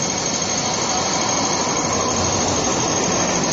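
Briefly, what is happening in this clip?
Hong Kong Light Rail car running past close by, a steady rumble of wheels on rails with a thin, steady high-pitched squeal from the wheels.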